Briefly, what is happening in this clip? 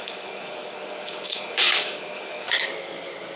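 Food packaging being handled: a cardboard box opened and plastic packets rustling and crinkling, in short bursts with sharp clicks and quiet gaps between.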